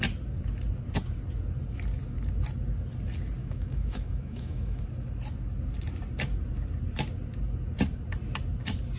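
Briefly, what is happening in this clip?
Clear slime with small beads being squished, folded and stretched by hand, giving many irregular sharp pops and clicks as trapped air bursts. A steady low hum runs underneath.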